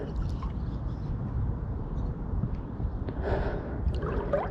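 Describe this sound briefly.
A swimmer's strokes stirring the water right at the microphone.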